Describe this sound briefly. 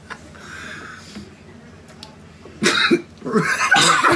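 A man coughing, short harsh coughs with his mouth burning from Carolina Reaper hot sauce.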